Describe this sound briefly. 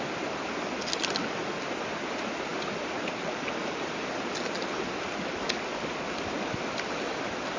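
Steady rushing outdoor background noise.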